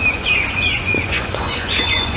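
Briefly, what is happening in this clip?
Small wild songbirds chirping and singing in short repeated phrases over faint outdoor ambience.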